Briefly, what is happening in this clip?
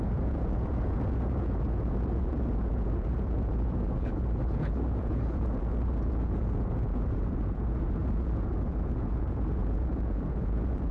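Loud, steady rumble of a car driving, with road and wind noise heard from inside the car and heaviest in the low end.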